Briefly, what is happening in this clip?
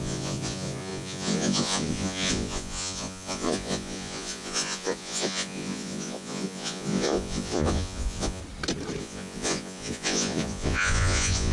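Metal climbing gear clinking and gloved hands and boots knocking and scraping on granite blocks during a roped scramble, a run of sharp, irregular clicks.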